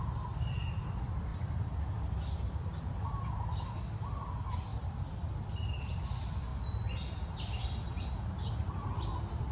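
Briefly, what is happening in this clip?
Forest ambience.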